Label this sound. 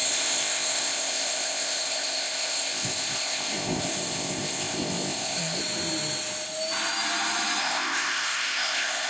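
vacuum cleaner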